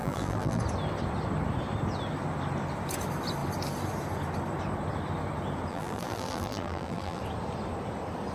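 Steady low rumble of wind buffeting the microphone, with a few faint bird chirps above it.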